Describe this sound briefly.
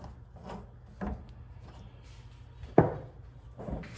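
Small metal parts being handled and fitted by hand: scattered clicks, taps and scraping as a spacer and bolt are set onto the lathe's compound slide.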